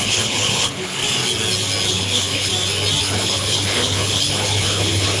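Electric angle grinder grinding a steel bar: a steady, high hiss of the abrasive disc on metal over the motor's hum, easing off briefly about half a second in.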